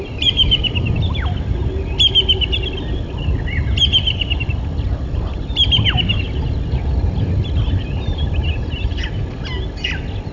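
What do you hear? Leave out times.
Helmeted guineafowl calling.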